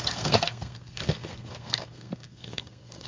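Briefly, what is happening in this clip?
Plastic packaging crinkling and rustling as it is handled, with short clicks and crackles.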